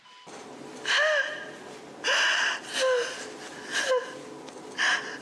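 A woman gasping and whimpering in distress: about half a dozen short, breathy gasps with a voiced catch, turning into a longer wavering cry near the end.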